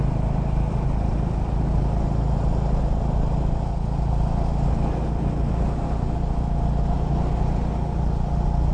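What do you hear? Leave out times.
Honda H'ness CB350's air-cooled single-cylinder engine running steadily through its stock exhaust as the motorcycle cruises.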